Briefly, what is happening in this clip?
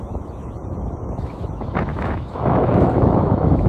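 Cold wind buffeting the microphone in gusts over ocean surf on an open sandy beach.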